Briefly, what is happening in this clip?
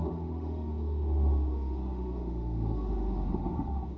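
Volvo V40 T3's 1.5-litre turbocharged four-cylinder (B4154T4) running through a muffler-delete stainless exhaust with twin 4-inch tailpipes.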